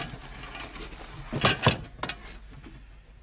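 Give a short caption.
Handling noise as a framed picture is taken down from a wall and packed into a cardboard box: scattered knocks, thumps and rustles.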